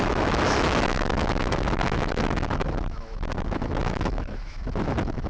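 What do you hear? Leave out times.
Loud, steady wind buffeting on the microphone of a camera riding on a moving vehicle, mixed with the vehicle's road noise; it drops off briefly a few times.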